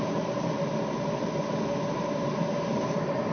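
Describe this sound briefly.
Steady rush of airflow in the cockpit of a Duo Discus glider in flight with its airbrakes extended, carrying a constant steady hum under the wind noise.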